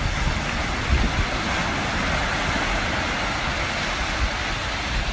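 Surf breaking and washing up a sandy Gulf of Mexico beach, a steady hiss of waves, with wind buffeting the microphone in low gusty rumbles.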